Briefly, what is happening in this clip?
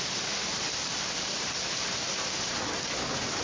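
Heavy rain and hail pouring steadily onto stone paving and walls, a dense even hiss.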